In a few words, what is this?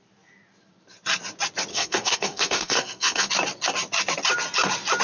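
hacksaw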